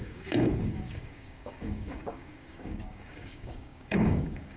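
Heavy strikes of a tool on something solid, each dying away quickly, about one every two-thirds of a second: two at the start, then after a pause of about three seconds three more at the same pace.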